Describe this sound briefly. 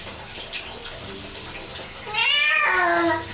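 Wet domestic cat meowing loudly in protest while being bathed and scrubbed: four long, drawn-out meows, each rising and falling in pitch.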